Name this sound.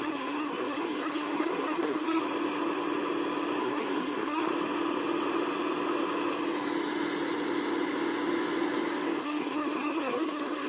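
combine harvester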